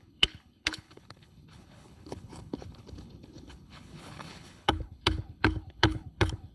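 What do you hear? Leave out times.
Hard knocks of stone and hand tools as rocks are set and dirt is packed around them.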